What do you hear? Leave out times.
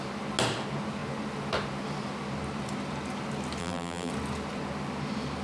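Two sharp plastic knocks from a hand-cranked plastic meat grinder as raw meat is pressed into its hopper.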